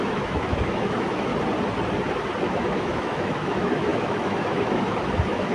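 Steady rushing background noise with no distinct events, the even hiss of a room's ambient noise.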